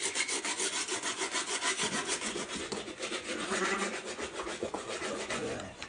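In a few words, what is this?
rasping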